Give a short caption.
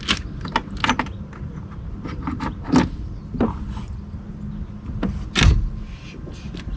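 Clicks, rattles and knocks of fishing gear being handled aboard a plastic kayak.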